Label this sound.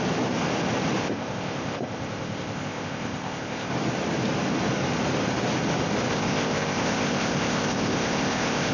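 airliner cockpit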